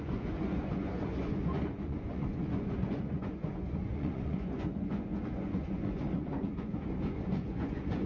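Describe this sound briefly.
Steam-hauled train running, headed by a pair of ex-LNWR 7F 0-8-0 locomotives: a steady, dense rumble with a continual run of irregular knocks and clatter from the train.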